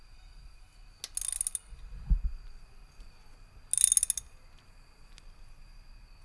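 Hand ratchet clicking in three short runs on its back-swings as a thread-repair tap is turned through the spark plug hole of a Ford 4.6 2V cylinder head, chasing the threads. A dull low thump comes about two seconds in.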